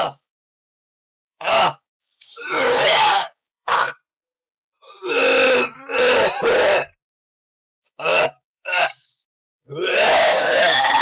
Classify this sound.
Sound effects > Human sounds and actions